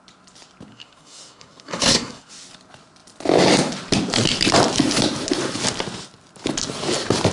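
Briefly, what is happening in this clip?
A taped cardboard trading-card box being opened: a few short scrapes and rustles.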